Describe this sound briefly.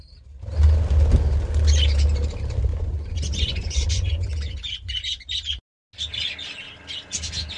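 Budgerigars chirping.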